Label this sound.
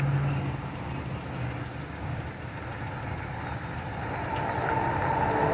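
vehicle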